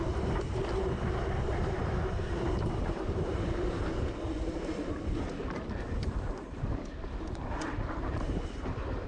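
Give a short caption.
Wind buffeting the bike-mounted camera's microphone on a fast mountain-bike descent, over the rumble of knobby tyres on a dry dirt trail. The Trek Remedy 8 full-suspension bike keeps up a clatter of clicks and knocks over the bumps.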